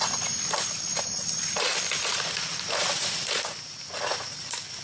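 An egrek (a sickle on a long pole) cutting and scraping at oil palm frond bases: a few sharp strokes, the loudest and longest about two seconds in. A steady high insect whine runs behind.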